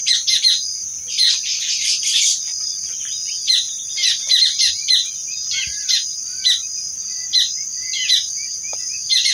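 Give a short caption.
Baya weavers chirping.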